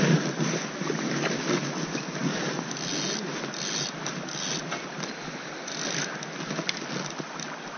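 Handling noise as an angler moves a fishing rod with a spinning reel: clothing rustles against a chest-mounted camera, loudest about half a second in. In the middle come four short, high, hissy mechanical bursts.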